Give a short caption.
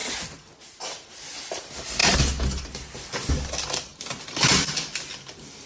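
Wooden door being handled at the entrance along with clothing rustle and shoe sounds on a tiled floor: scattered light knocks and rustles.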